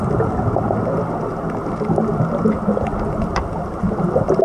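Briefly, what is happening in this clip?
Underwater recording of a scuba diver's breathing through a regulator: brief hissing inhalations alternating with muffled, rumbling bursts of exhaled bubbles.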